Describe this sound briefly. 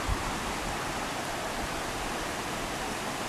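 Steady rush of a rocky woodland stream pouring over small cascades and rapids.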